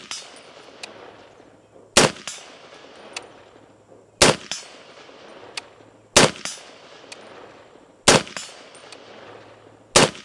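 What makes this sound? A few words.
rifle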